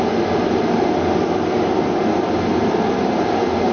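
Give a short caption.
Continuous conveyor microwave system for chili running: a steady machine drone with a few faint clicks.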